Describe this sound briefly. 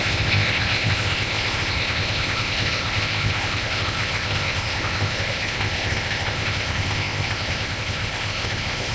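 Band sawmill's engine running steadily at idle with a low, even hum, while the saw stands between cuts.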